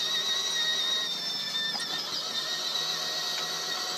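Electric motor and plastic gearbox of a Peg Perego Polaris children's ride-on quad whining steadily as it drives, the whine wavering briefly about halfway through.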